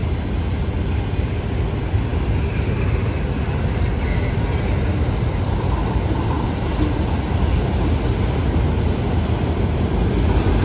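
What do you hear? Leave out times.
Double-stack intermodal freight train of container well cars rolling past close by.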